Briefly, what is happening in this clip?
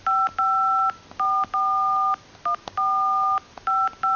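iPhone dial-pad touch tones (DTMF), one key after another, about thirty presses of varying length picked out as a tune.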